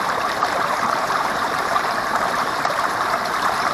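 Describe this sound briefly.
Small creek water spilling down a short rock chute into a shallow pool: a steady splashing and babbling that holds even throughout.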